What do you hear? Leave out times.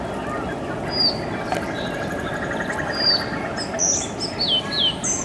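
Small birds chirping in short scattered calls over a quiet background.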